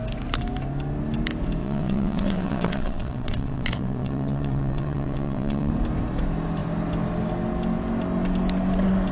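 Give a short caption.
SEAT Ibiza 1.0-litre 45 bhp petrol engine under full-throttle acceleration, heard from inside the cabin. The engine note climbs in pitch through each gear and drops sharply at four upshifts; each climb is slower than the last.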